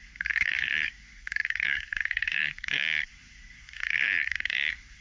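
A frog calling: a rapidly pulsed croak about half a second long, repeated about eight times, several in close pairs.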